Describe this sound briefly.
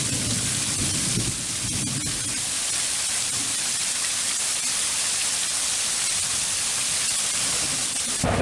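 Heavy rain pouring steadily in a thunderstorm.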